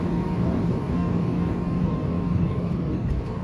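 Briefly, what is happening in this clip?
Amtrak passenger train standing at the platform: a steady loud hum from the train, with a low drone and a higher steady tone.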